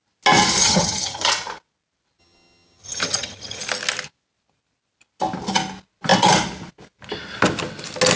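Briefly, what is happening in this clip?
Fried, puffed edible gum (gond) being crushed in a red lever hand press with a perforated metal disc: repeated bursts of crunching, cracking and metal clinks separated by short pauses.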